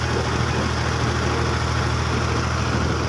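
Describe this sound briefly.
Fiat tractor's diesel engine running steadily as the tractor drives along a road.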